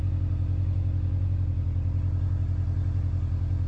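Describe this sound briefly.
Motorcycle engine pulling uphill.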